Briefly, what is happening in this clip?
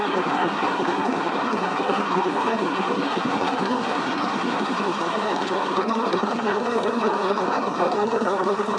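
Small-gauge film projector running: a steady, even mechanical clatter from the film transport.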